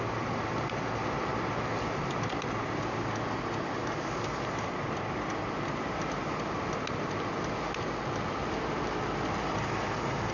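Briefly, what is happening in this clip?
Steady road and engine noise of a moving car, heard from inside the cabin, with a low hum under it. A few brief sharp clicks break in now and then.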